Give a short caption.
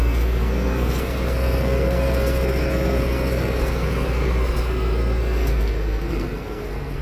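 Alexander Dennis Enviro400 MMC bus engine heard from inside the lower deck, running loud under load with a deep drone and a faint whine.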